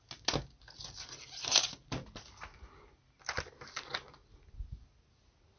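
Comic books in plastic sleeves being handled, giving several short bursts of crinkling and rustling.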